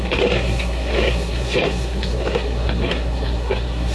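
Someone chewing a crunchy sourdough cheddar pretzel bite with the mouth closed: irregular crunches, roughly one every half second.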